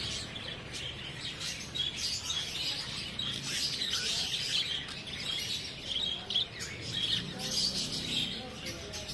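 A crowd of caged budgerigars chattering and chirping all at once: a dense, continuous din of short high calls with no pauses.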